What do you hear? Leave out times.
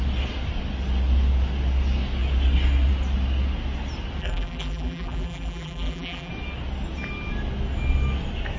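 Car driving slowly on a rough gravel road.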